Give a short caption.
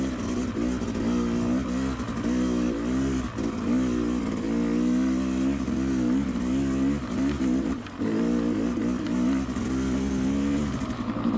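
Two-stroke dirt bike engine on a trail ride, revving up and falling back again and again as the throttle is worked.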